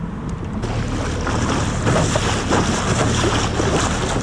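Wind rushing over the microphone and choppy water against a small boat, over a steady low motor drone; the rush comes in suddenly about a second in.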